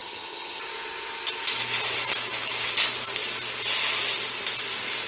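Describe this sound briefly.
TIG welding arc on steel.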